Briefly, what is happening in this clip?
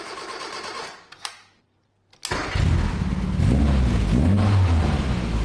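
Engine start.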